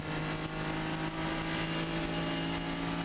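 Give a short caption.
BMW E36 M3 race car's straight-six engine running hard at high revs, heard from inside the cabin.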